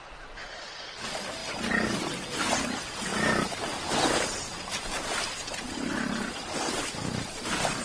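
An American bison bellowing: a series of about seven low, drawn-out calls, starting about two seconds in.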